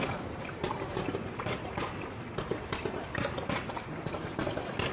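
Fireworks starmine, a rapid-fire barrage of shells, bursting in a dense, uneven run of sharp bangs, about four a second.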